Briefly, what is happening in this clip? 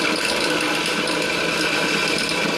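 Portable electric dry mill grinder running with a steady, even whine.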